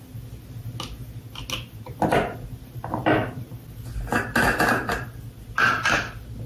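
Small handling sounds of an SK-II cream jar: a few short clicks and knocks and a brief scraping as its screw lid is twisted off. The loudest knock comes near the end, as the lid is set down on the counter.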